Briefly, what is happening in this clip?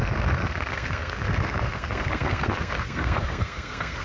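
Strong wind buffeting the microphone in gusts, over the steady wash of surf breaking on a beach.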